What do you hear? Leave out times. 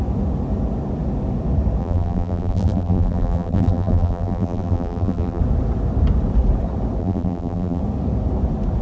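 Car in motion: steady low rumble of engine and road noise, with a few faint ticks.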